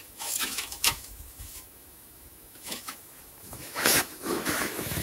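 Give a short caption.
A series of short, faint rustles and scrapes as a person shifts and sits up on an inflatable sleeping pad and moves in his clothing.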